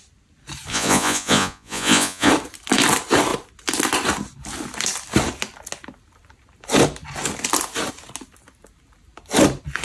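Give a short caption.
Slime being worked by hand, crackling and popping as it is stretched and folded.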